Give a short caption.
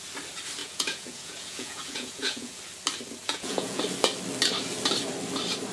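Fried rice being stir-fried in a wok.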